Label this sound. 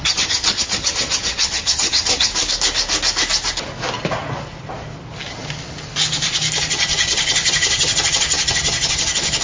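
sandpaper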